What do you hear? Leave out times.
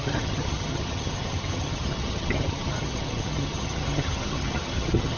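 Steady wind rushing over the camera microphone, with faint voices in the background.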